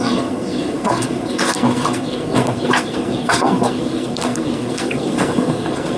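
Small drawing compass being handled and set on paper: irregular light clicks and taps, most of them from about a second in, with faint scratching.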